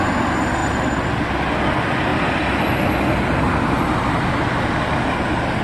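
Road traffic: cars and a city bus driving along a street, a steady, even rumble of engines and tyres.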